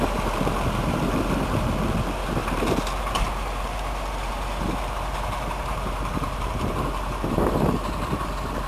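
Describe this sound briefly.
County four-wheel-drive tractor's diesel engine running steadily under load as it pulls a multi-furrow plough through stubble. A few short thumps break in along the way.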